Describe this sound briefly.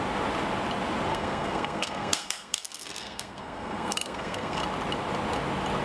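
Small metal and plastic parts clicking and clattering as they are handled and set down on a router table top, over a steady background hiss.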